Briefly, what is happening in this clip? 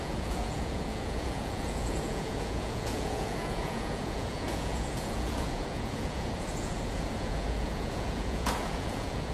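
Steady mechanical hum and rattle of a chili paste jar filling and capping line with its conveyors running.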